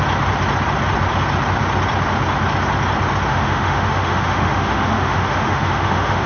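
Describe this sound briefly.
Heavy diesel truck engine idling steadily, an even unbroken rumble.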